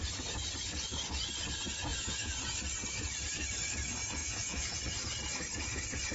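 Very hard steel knife blade (about 65–66 Rockwell) being sharpened on a Shapton Pro whetstone: a steady rasping scrape of steel on stone in quick back-and-forth strokes, several a second.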